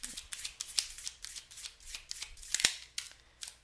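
A deck of cards being handled on a wooden table: a run of light, quick clicks and snaps, with sharper snaps about a second in and near three seconds.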